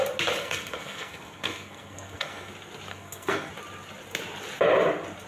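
Rice being tipped from a plastic bowl into a cooking pot: irregular taps and knocks as the bowl is shaken over the pot, the loudest knock about four and a half seconds in.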